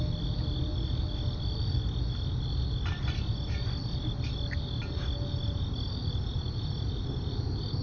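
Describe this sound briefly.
Night crickets chirping steadily in two high trills, one pulsing evenly and one held steady.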